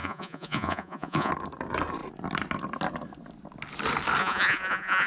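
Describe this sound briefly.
Hard clam shells clicking and knocking against each other and onto wooden deck boards as grisette clams are picked out of a tub and checked one by one.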